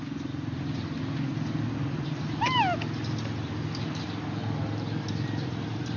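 A baby macaque gives one short squeal that drops quickly in pitch about two and a half seconds in, over a steady low hum.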